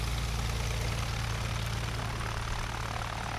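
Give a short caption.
Light single-engine propeller planes' engines running in a string of short cuts, each a steady propeller drone that changes abruptly in pitch and loudness at every cut. The cuts cover a red high-wing taildragger and a Cessna high-wing taxiing.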